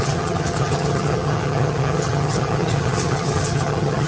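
Light, intermittent crinkling of a clear cellophane sleeve being handled and opened, over a steady low hum.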